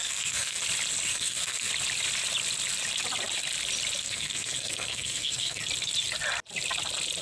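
Cubes of tofu frying in hot oil in a wok: a steady sizzle with fine crackling. It cuts out for an instant about two-thirds of the way through.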